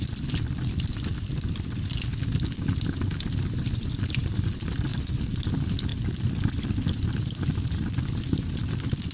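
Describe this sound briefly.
A steady low rumble with many small crackles and pops scattered over it.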